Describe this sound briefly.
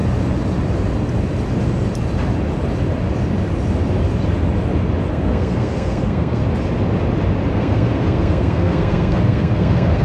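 Freight cars of a manifest train rolling past, with a steady loud rumble of steel wheels on the rails.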